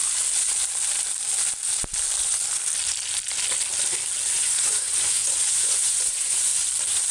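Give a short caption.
Chopped tomatoes, green chillies and garlic sizzling steadily in hot oil in a kadai. A metal spatula stirring them scrapes and clicks against the pan a few times.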